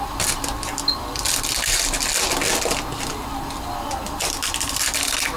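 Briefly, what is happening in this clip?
Trading-card pack wrappers crinkling and tearing as packs are opened, in three clusters of short crackles.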